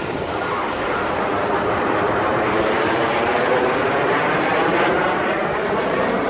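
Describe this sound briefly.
Formation of six jet aircraft flying over.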